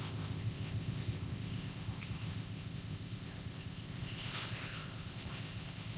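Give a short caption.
Steady, high-pitched insect chorus droning without a break, over a low rumble, with a few brief faint clicks.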